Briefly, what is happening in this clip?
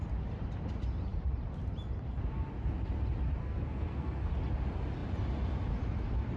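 Outdoor city ambience: a steady low rumble of distant traffic.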